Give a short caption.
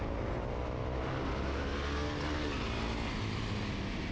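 Bajaj Pulsar NS200's single-cylinder engine running under way.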